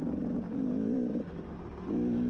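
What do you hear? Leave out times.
2018 KTM 250 XC single-cylinder two-stroke dirt bike engine running under way, the throttle opening and closing so the revs dip and climb.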